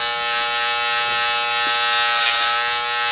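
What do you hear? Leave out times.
Andis GTX-EXO cordless hair trimmer running with a steady electric hum as its blade cuts hair.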